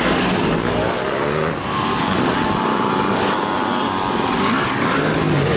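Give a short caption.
Two-stroke motocross bike engine revving hard on a dirt track, its pitch climbing and dropping again and again as the rider works the throttle through the jumps.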